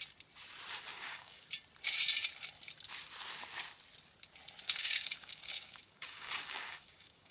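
Dry sandy dirt being scooped up and thrown onto a small smoky twig fire to smother it, in four scraping bursts about two and a half seconds apart.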